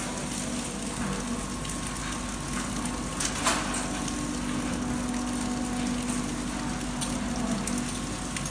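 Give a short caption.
Dairy cows eating feed at the feed barrier: a steady crackling, crunching noise over a steady low hum.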